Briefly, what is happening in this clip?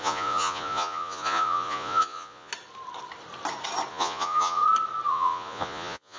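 Onions and tomatoes sizzling in a non-stick kadai while a spatula stirs and scrapes them, with frequent clicks of the spatula against the pan.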